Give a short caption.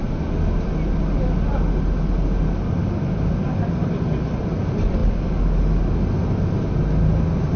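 Interior ride noise of an Otokar Kent C city bus on the move.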